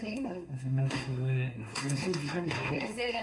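A metal fork clinking and scraping on a glass dinner plate, with a few sharp clinks.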